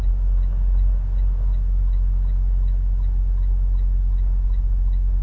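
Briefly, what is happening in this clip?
Semi-truck diesel engine running steadily.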